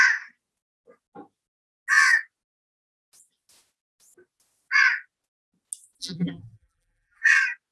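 A crow cawing four times, one short harsh caw about every two and a half seconds. Faint mouse clicks between the caws.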